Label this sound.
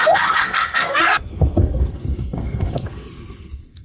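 laughter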